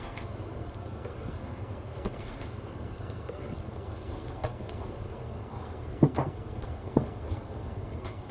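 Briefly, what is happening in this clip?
Wire whisk clinking and scraping against a stainless steel saucepan as chocolate is whisked into hot cream. Light irregular clicks throughout, with a few louder knocks.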